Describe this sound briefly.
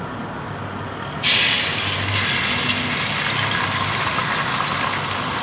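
Beaten eggs frying in hot oil in a metal pot.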